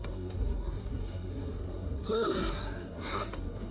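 A woman's sighing exhale, its pitch falling, a little over two seconds in, then a short breath, over the steady low hum of a car engine heard inside the cabin.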